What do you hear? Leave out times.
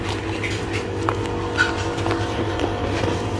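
Steady low machinery hum of a supermarket interior, with a few faint clicks and knocks from goods being handled.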